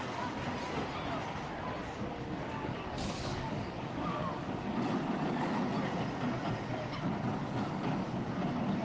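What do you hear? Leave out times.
Pinfari steel roller coaster train running along its track past the camera, a steady rattling rumble of wheels on rail, with riders' and crowd voices mixed in.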